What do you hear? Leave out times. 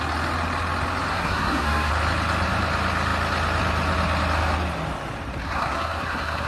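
Heavy diesel truck engine running steadily, with a few sharp clicks.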